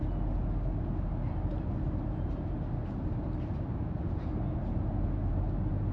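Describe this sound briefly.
Steady low rumble and hum of a light-rail train standing at a station platform, with a few faint clicks.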